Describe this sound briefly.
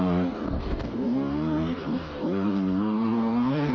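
Dirt bike engine revving up and down over and over as the rider works the throttle on a technical woods trail, with brief throttle cuts between bursts.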